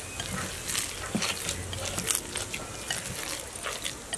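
A hand squeezing and mixing a moist semolina vada batter with chopped greens in a bowl: soft squishing and scraping with scattered light clicks.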